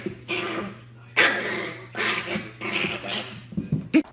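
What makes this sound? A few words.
dog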